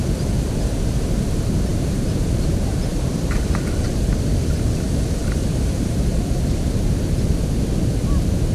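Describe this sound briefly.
Steady low rumble.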